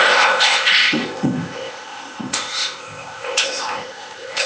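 An aluminium pan lid clanks down and rings for about a second. Then a metal spatula scrapes and stirs cabbage and potatoes in an aluminium kadai, in strokes about a second apart.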